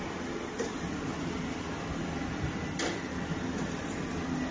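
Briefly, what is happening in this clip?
Hands handling parts on a hot bar bonding machine's fixture.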